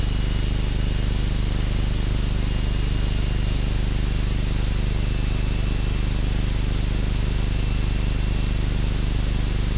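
Cessna 172's engine and propeller droning steadily inside the cockpit, heard muffled under a steady hiss, with a faint high whine that slowly sinks in pitch.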